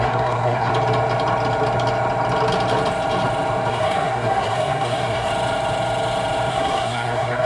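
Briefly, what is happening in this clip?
Benchtop drill press motor running with a steady hum.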